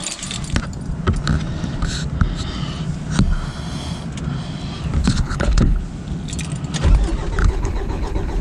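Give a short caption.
Keys jangling, with knocks and clunks as the Mitsubishi L200 pickup's door and cab are handled.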